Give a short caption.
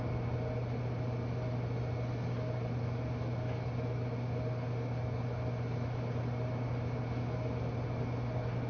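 Potter's wheel motor running at a steady speed: a constant hum with a few fixed higher tones over it.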